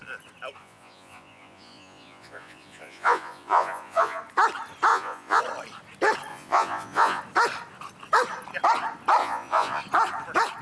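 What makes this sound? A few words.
dog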